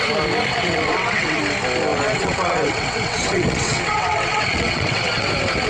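Several people talking over one another, with a vehicle engine idling steadily underneath.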